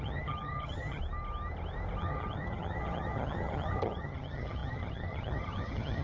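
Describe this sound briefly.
Crawler bulldozer's diesel engine running under load as it pushes earth, a heavy low rumble.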